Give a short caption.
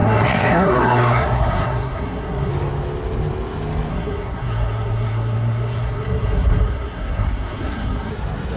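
A car driving, heard from inside the cabin: a steady low rumble of road and engine.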